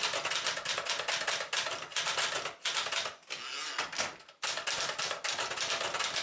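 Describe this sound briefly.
Brother Echelon 89 portable typewriter, a 1973 version of the Brother JP-1 design, being typed on at a brisk pace. The typebars strike in a rapid run of clicks, broken by a few short pauses.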